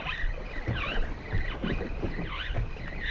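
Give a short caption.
Water slapping and sloshing against the hull of a drifting boat.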